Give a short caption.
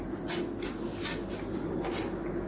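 Cooking-oil spray greasing an empty cake tin.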